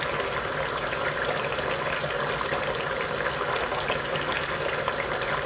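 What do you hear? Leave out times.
Duck karahi cooking under the lid in a karahi on a gas burner: a steady bubbling and sizzling with fine crackles throughout.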